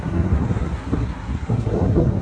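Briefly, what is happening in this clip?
Wind buffeting the microphone.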